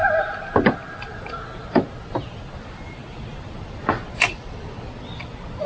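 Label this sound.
loon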